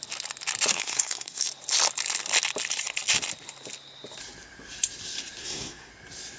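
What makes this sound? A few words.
foil wrapper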